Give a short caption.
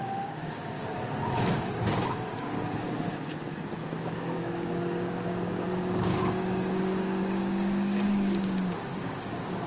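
Seat Leon 1.4 FR's turbocharged four-cylinder petrol engine, heard from inside the cabin while the car is driven hard on a race track. The engine note climbs under acceleration and drops back several times over a steady rush of road and wind noise, with several sharp knocks scattered through.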